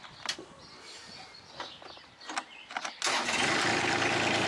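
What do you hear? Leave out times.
Clicks and knocks of a small tractor's controls being worked.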